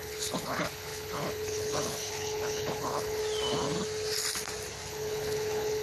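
Cayuga ducks giving short, soft quacks now and then while foraging on grass, over a steady faint hum.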